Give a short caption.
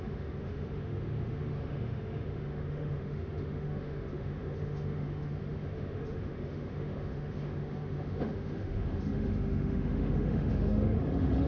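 Hino Blue Ribbon City Hybrid city bus heard from inside the cabin.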